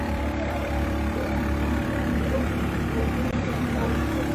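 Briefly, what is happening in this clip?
A steady engine hum, like a motor running at idle, with indistinct voices in the background.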